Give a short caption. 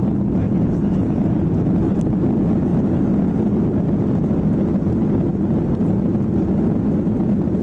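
Steady low rumble inside the cabin of a Boeing 737-800 rolling along the ground after landing, from its CFM56-7 engines and the airframe. The level stays even throughout.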